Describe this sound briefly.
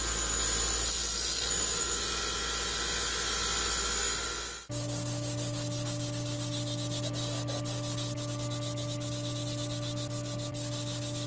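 Abrasive sanding on the rusty reel's parts.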